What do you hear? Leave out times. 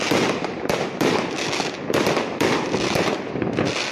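Aerial fireworks going off in a continuous barrage.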